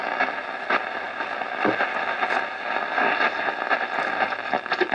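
Sanyo Campanetta seven-band radio hissing with static and faint whistles between stations, with a few sharp clicks from its push-button band selector, the loudest about two seconds in.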